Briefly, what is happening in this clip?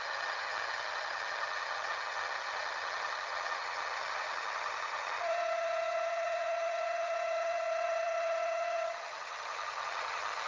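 Märklin HO model of a DB class 648.2 diesel railcar running along the track, its sound decoder playing a steady diesel engine sound over the motor and wheel noise.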